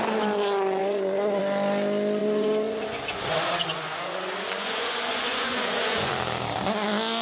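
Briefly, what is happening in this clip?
WRC rally cars at full speed on a stage, their turbocharged four-cylinder engines revving hard, climbing in pitch through each gear and dropping back on the shifts and braking. There are several passes.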